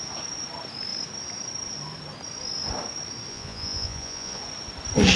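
Insects trilling: a steady, high-pitched shrill with brief breaks. A short rustling knock sounds near the end.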